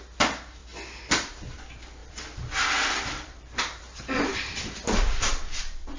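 Cardboard box being opened by hand: sharp cardboard clicks and taps, a rasping tear about three seconds in as the taped flap comes free, and a louder dull thump near the end.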